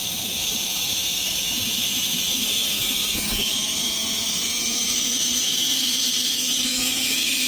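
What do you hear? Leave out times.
Brushed DC motor running off an adjustable power supply, its whine climbing steadily in pitch and getting louder as the supply voltage is turned up from about 5 V to over 30 V.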